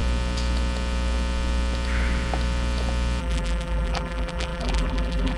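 Steady electrical mains hum on the recording, with a few faint clicks.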